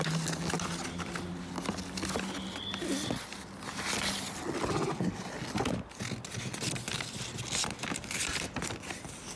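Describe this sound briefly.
Card and paper packaging being handled and torn open: crinkling, tearing and scattered sharp clicks as a coin's envelope is unsealed.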